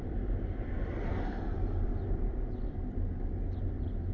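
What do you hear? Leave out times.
Car engine and tyre noise heard inside the cabin of a slowly moving car, steady throughout.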